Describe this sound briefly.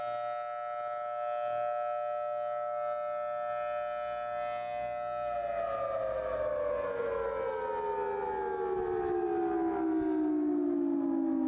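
Federal Signal Thunderbolt 1000T outdoor warning siren with a rotating horn, sounding one loud steady tone.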